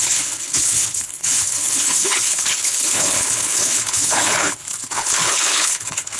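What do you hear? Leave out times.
Clear plastic top sheet on a diamond painting canvas crinkling loudly as hands smooth, lift and press it back down over the glued canvas. It is a continuous crinkle noise, broken by a few short pauses.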